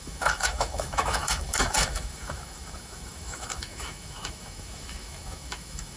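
A quick run of small clicks and taps from fingers handling the projector's circuit board, its power button and plastic wire connectors, loudest about one and a half seconds in, followed by a few faint ticks amid near silence.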